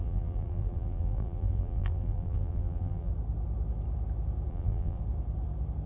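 A BMW M6's twin-turbo V8 idling steadily, heard from inside the cabin. There is a single faint click about two seconds in.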